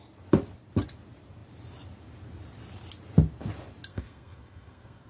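Scissors snipping through a shirt sleeve along its seam: about four separate sharp snips, spread over several seconds.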